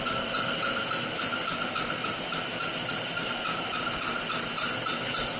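Manual metal-turning lathe running steadily: a continuous machine hum with a regular pulsing whine, about four beats a second.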